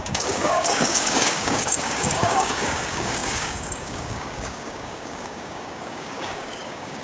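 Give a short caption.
Fast river current rushing steadily.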